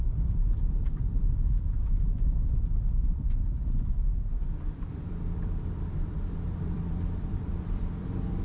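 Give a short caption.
Kia Rio 1.2 MPI heard from inside the cabin on a bumpy road.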